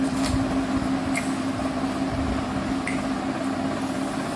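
Mouth sounds of eating by hand: chewing and a few small wet smacks, with the squish of fingers kneading rice on a plate, over a steady low hum.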